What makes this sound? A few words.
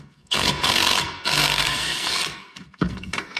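power tool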